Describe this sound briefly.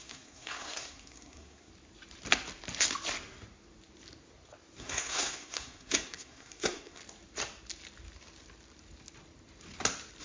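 A large mass of slime mixed with foam beads being kneaded, pressed and stretched by hand: irregular crackling, squelching and snapping bursts.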